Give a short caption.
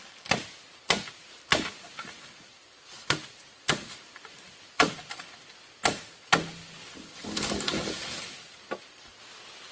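Wood being chopped with a blade: about a dozen sharp, separate strokes at uneven intervals.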